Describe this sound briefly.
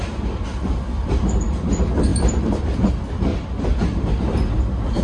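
Maitree Express passenger train running, heard from inside an air-conditioned sleeper coach: a steady rumble of wheels on the rails with frequent clicks and rattles.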